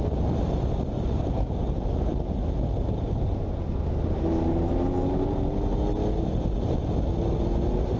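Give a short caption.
Porsche 997 911's flat-six engine revving up and easing off again and again as the car is driven hard through an autocross course, over heavy wind rumble on a camera mounted outside the car.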